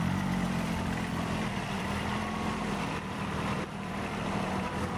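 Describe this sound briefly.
Kubota B7100 compact tractor's three-cylinder D750 diesel engine running steadily as the tractor is driven around.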